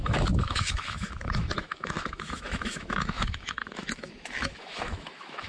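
Footsteps on loose rocks, stones knocking and clacking underfoot in an irregular run of sharp clicks. The heaviest, lowest thump comes just under half a second in.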